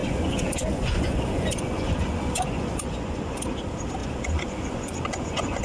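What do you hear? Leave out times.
Metal hand tools clinking and rattling as a T-handle socket wrench and socket are turned on, and moved between, cylinder head bolts being loosened for head removal, with scattered sharp clicks throughout.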